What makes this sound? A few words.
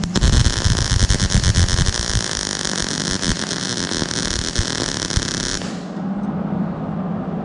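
MIG welder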